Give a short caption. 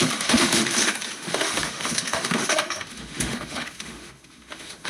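A load of scrap copper wire and small metal bits poured from a bin into a plastic tote, landing on copper pipe.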